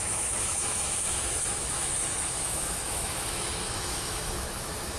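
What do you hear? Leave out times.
Aircraft engine noise: a steady rumble.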